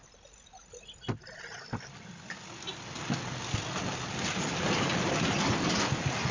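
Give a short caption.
A few sharp metallic clicks from the cast-aluminium alternator housing and its parts being handled.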